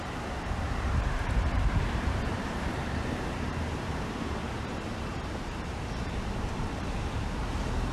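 Steady road traffic noise on a city street, a low rumble and hiss of passing cars and buses, swelling slightly about one and a half seconds in, with some wind on the microphone.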